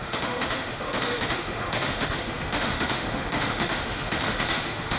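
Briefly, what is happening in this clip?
Green Line express passenger coaches passing close at high speed, with a rhythmic clatter of the wheels over the rail joints.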